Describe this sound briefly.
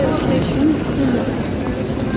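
Busy airport terminal hall ambience: people talking in the background over a steady low hum, with faint clicks.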